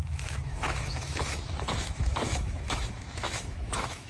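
Hiker's footsteps crunching on a sandy, gravelly dirt trail at a steady walking pace, about two steps a second, over a steady low rumble.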